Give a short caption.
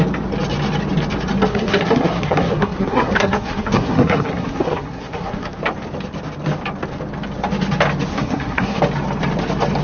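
Rotating-drum bait chopper driven by a hydraulic motor, grinding frozen bait: a dense, continuous clatter of crunching over a steady mechanical drone.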